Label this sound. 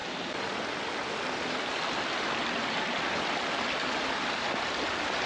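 creek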